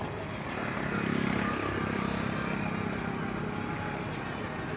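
A motor vehicle's engine running as it passes along the street, growing louder about a second in and easing off after about three seconds, over steady traffic noise.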